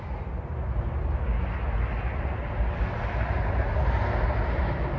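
Outdoor ambience: wind buffeting the microphone with a steady low rumble, under a hiss of distant traffic that swells in the second half.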